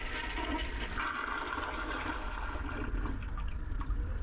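Older Crane Whirlton toilet flushing: water rushing and swirling down the bowl, with a brighter hiss from about one to three seconds in. A good flush, though a little short.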